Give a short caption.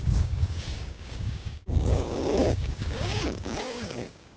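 Side zipper of a The North Face Blue Kazoo down sleeping bag being unzipped in several separate pulls, some with a short rising-and-falling zip tone.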